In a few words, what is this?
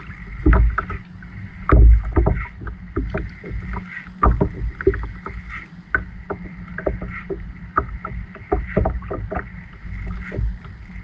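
kayak hull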